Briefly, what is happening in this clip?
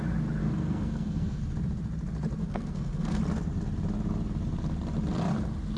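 Can-Am Renegade X-MR 1000R ATV's V-twin engine running hard as the quad drives through deep water, with splashing.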